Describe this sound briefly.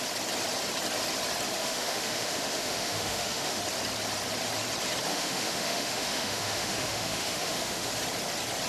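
Heavy rain falling steadily on a street, with a vehicle engine running faintly underneath.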